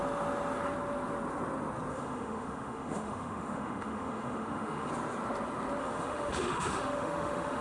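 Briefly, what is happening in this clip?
Mazda RX-8's two-rotor Renesis rotary engine and tyre noise heard from inside the cabin while driving.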